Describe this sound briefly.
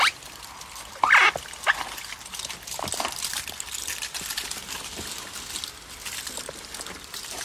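Elephant feeding in the rain.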